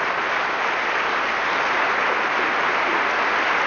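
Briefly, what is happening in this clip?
A large audience applauding.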